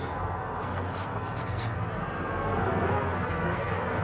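A marker pen writing numbers on paper in short, faint strokes over a steady background hum and hiss.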